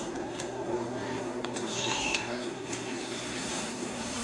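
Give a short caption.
Maine Coon kitten mewing: a string of short, high-pitched mews that each rise and fall in pitch.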